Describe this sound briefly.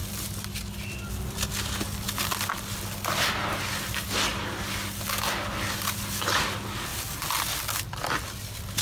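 Dry, gritty cement chunks crushed and crumbled by hand: irregular sharp crunches and crackles with grit pouring back onto a pile of powder.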